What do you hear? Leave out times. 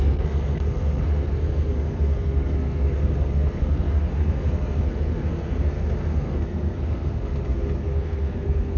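Driving noise heard inside a moving vehicle's cabin: a loud, steady low engine and road rumble with a droning tone that wavers slightly in pitch.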